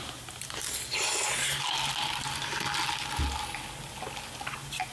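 Close-miked eating: a person chewing food, with scattered mouth clicks and a brief noisier stretch about a second in, over a faint steady hum.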